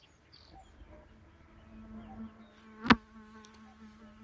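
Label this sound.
insect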